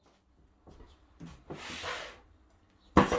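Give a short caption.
Cloth rustling.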